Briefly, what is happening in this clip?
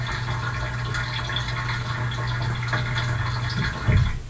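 Dishwasher running its wash cycle, heard from inside the tub through a waterproof camera housing: water spraying over the dishes above a steady low pump hum.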